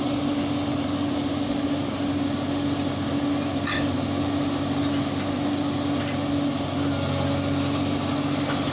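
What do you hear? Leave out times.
Excavator diesel engine running steadily while its screening bucket digs and tips crushed stone.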